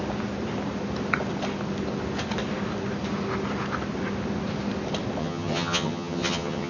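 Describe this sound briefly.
Carving knife paring thin chips off a small wooden block by hand, rounding off its edges: a run of short, irregular crisp cuts and scrapes over a steady low hum.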